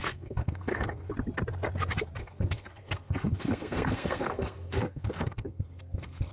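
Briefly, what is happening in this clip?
Freshly caught fish being dropped and laid out on a fibreglass boat deck: a long, irregular run of knocks and slaps, with a steady low hum underneath.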